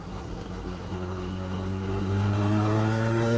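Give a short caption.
Motorcycle engine on the move with a rush of wind.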